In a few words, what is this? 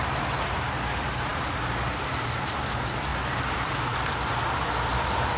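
steam locomotive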